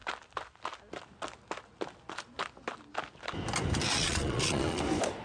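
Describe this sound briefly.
A bus arriving.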